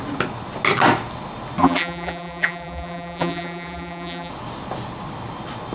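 A pen being picked up and handled over paper sheets on a wooden table: a few sharp clicks and taps, the loudest about half a second in and another pair about one and a half seconds in, then faint rustling as the pen is brought to the page.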